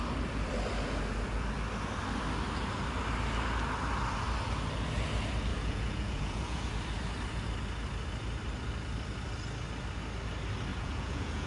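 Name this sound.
road traffic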